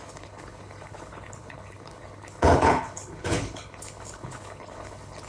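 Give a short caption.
Fish curry simmering in a stainless steel pot on a gas hob, with a few sharp metal clinks against the pot.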